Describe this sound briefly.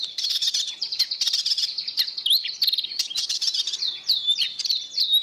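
Long-tailed shrike singing a fast, unbroken stream of high chirps and quick trills.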